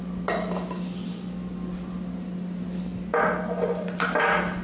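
Kitchenware knocking against a small nonstick saucepan as a cup of sugar is tipped in: a light tap about half a second in, then two louder ringing clinks near the end. A steady low hum runs underneath.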